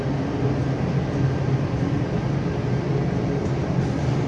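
Caramel popcorn production line running: a steady machine hum with a rushing noise, no breaks.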